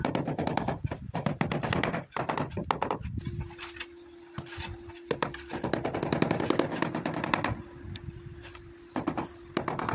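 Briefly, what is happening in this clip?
A rubber mallet tapping freshly laid ceramic floor tiles to bed them into the adhesive, in rapid runs of sharp knocks with short pauses between.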